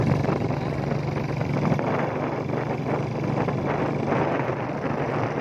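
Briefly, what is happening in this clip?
A vehicle's engine running steadily with wind and road noise as it drives along, a constant low hum under the rush.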